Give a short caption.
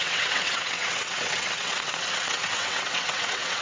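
Pork steaks sizzling in a frying pan as their braising water boils down to bubbling fat: a steady, dense crackling sizzle.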